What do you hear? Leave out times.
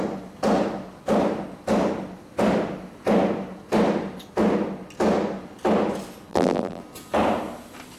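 Heavy-duty cylinder-arm triple-feed industrial sewing machine.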